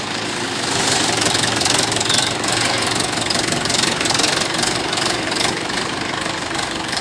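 Four-cylinder diesel engine of a Mahindra 585 DI tractor running steadily at low revs as the tractor moves off slowly.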